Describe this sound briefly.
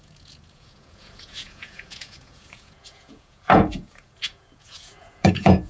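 Small scattered clicks and taps of a small screwdriver and gloved hands handling the steel socket of a British WW2 spike bayonet.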